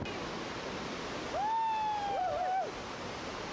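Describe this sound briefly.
Steady rushing wind noise buffeting the camcorder microphone.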